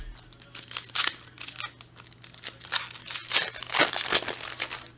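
Trading cards being handled and flicked down on a table, with crinkling of foil pack wrappers: a quick run of rustles and sharp snaps, busiest near the end.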